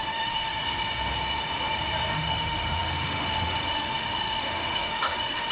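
Homemade camshaft grinder running: the belt-driven grinding wheel and its drive give a steady whine over a low rumble, with a few light clicks near the end.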